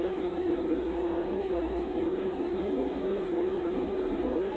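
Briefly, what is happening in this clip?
Steady room hum, a constant low tone that does not change.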